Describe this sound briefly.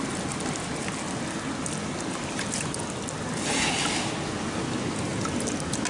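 Water trickling and dripping off a raised square lift net into muddy water.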